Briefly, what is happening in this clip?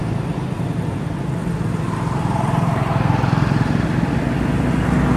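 Road traffic.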